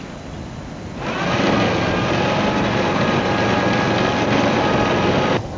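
A loud engine with a steady whine comes in about a second in, swells over half a second, holds steady, and is cut off abruptly near the end.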